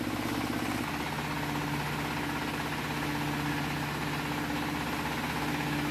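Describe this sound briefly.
A Nishikawa diesel engine running steadily, driving a rice milling machine as paddy is milled.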